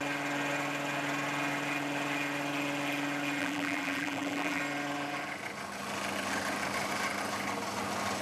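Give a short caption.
Milling machine running with its face-milling cutter taking a cut across the top of a metal truck body: a steady machining drone and whine.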